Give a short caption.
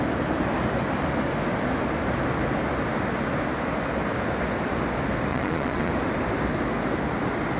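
Steady rushing of a river's whitewater rapids.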